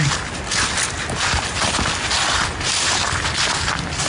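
Footsteps of hikers walking on a rocky trail, an uneven run of short crunching steps about two a second. A voice trails off at the very start.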